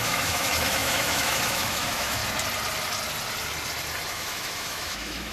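Chopped tomatoes and onions cooking in olive oil in a pot, a steady fine sizzle and bubbling that eases a little toward the end.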